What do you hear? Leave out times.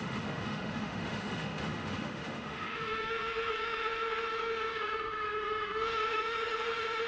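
DB class 64 steam tank locomotive 64 419 working a train.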